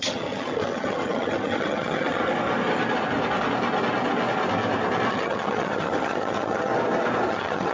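A handheld torch clicks as it lights, then burns with a steady hiss as it is swept over wet acrylic pour paint.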